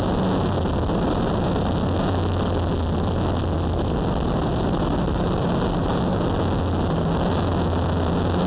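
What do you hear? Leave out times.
Blade 350QX quadcopter's four brushless motors and propellers running with a steady drone, loud and close through the onboard camera's microphone.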